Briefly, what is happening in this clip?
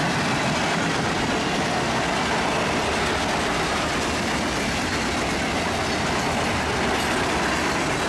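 A long manifest freight train's tank cars and hoppers rolling past, making a steady loud rumble and rattle of steel wheels on rail.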